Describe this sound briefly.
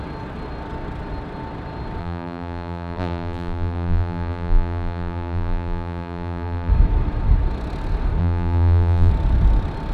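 Forklift engine running.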